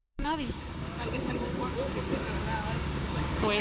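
Sound cuts out completely for a moment at the start, then a steady low vehicle-engine rumble with street noise and faint voices in the background; speech resumes near the end.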